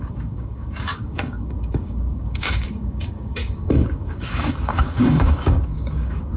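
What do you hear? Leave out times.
Scattered clicks and light knocks, irregularly spaced, from a battery module's housing and a screwdriver being handled as the module's cover is taken off to expose its cells.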